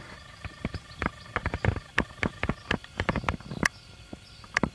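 Roe deer fawn moving and nuzzling at close range: an irregular run of short clicks and soft taps.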